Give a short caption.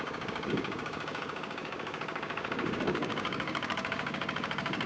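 Two-wheel walking tractor's single-cylinder diesel engine chugging steadily under load as it pulls a trailer through mud.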